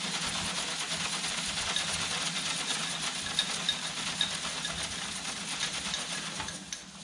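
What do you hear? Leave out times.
Homemade Hero's engine (aeolipile) made from a drink can: steam hissing steadily out of its jets as the can spins over a gas burner, with a fine crackle and a few light clinks.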